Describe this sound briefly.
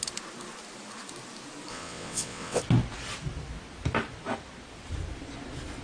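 Small, sharp clicks and light metal knocks from handling a laptop hard-drive mounting bracket and screwdriver while its screws are taken out.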